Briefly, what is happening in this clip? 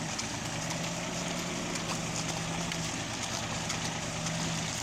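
Compact tractor's engine idling with a steady hum as the pony cart passes it, over the rattle and crunch of the cart's wheels and the pony's hooves on the road, which come through as many sharp clicks.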